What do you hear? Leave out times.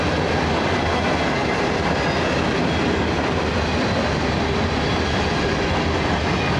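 Norfolk Southern freight cars (hoppers, gondolas and container cars) rolling past close by: a loud, steady rumble and clatter of steel wheels on the rails.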